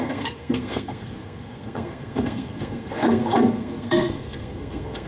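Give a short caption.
Irregular clicks, knocks and scrapes of a screwdriver and hands working the terminal screws and cables of a metal changeover switch, with a few sharper knocks scattered through.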